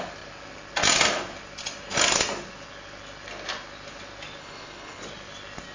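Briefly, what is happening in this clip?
Metal parts and hand tools clinking and scraping as hands work on a ride-on mower's steering linkage.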